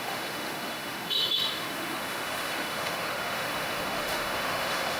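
Steady street noise, an even hiss with passing traffic, broken about one and a half seconds in by a short high-pitched squeal in two quick pulses.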